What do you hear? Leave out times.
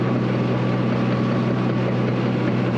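Diesel engine of a piece of earthmoving equipment running steadily, a loud even drone that holds one pitch with no revving.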